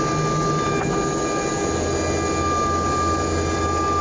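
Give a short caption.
Automatic-tool-change CNC router running under test: a steady high spindle whine over the hum of its motors.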